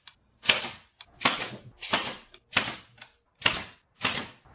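Ridgid pneumatic brad nailer firing repeatedly, driving brads into pine 1x2 blocking. Sharp cracks come at a steady pace, roughly three shots every two seconds, each with a short ringing tail.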